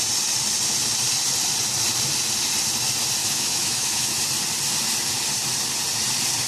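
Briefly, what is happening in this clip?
Small waterfall pouring from an arched outlet in a wall and splashing down a narrow stone channel: a steady rush of falling water.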